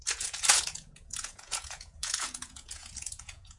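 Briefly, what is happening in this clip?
Panini NBA Hoops basketball card packs being torn open, their wrappers crinkling and rustling on and off.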